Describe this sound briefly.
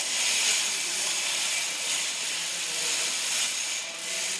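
Heavy chains being pulled down through a hoist to lift a truss.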